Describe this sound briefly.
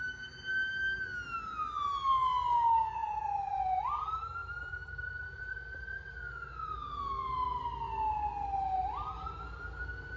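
Emergency vehicle siren in a wail: a quick rise to a high pitch.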